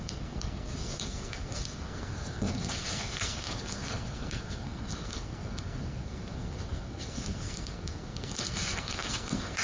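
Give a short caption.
Origami paper being folded by hand: faint, intermittent rustling and crinkling as the sheet is creased and handled, with a few sharper clicks.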